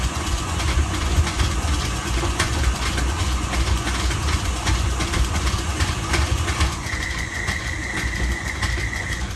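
KitchenAid stand mixer running at a raised speed, its motor humming steadily as the beater churns a thick bean-burger mixture. A thin high whine joins for about two seconds near the end, and the mixer is switched off at the very end.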